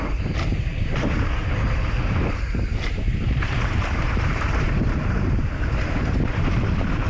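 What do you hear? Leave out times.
Wind buffeting the microphone of a mountain bike's onboard camera on a fast downhill run on a dirt trail, with scattered clicks and knocks from the bike rattling over bumps.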